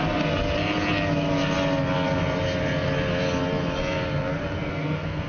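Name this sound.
powerboat engine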